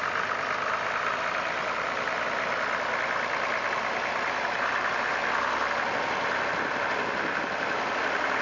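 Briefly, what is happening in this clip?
Case Comfort King tractor engine running steadily at low speed as the tractor is driven slowly.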